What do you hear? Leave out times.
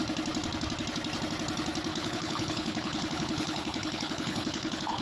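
Engine of a Grabagan rice harvester-thresher running steadily with a fast, even pulse.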